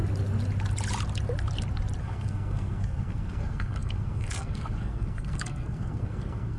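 A boat's engine running with a steady low hum, over water rushing and washing past the hull, with a few brief splashes.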